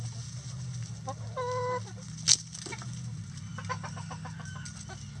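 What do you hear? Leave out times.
Backyard chickens calling: roosters crowing several times amid hens clucking.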